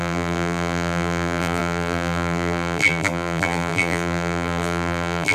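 Steel spoon clinking against a stainless-steel pot as thick payasam is stirred: a few light clinks about halfway through and a couple more near the end.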